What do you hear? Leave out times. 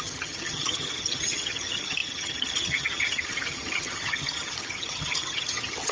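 Eggs frying in a small pan on a portable gas-canister stove.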